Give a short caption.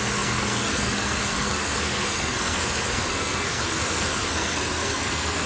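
High-pressure water jets of a Liquid Force touchless car-wash gantry spraying a car.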